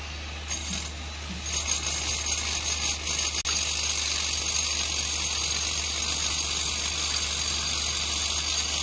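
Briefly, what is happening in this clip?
Construction-site noise.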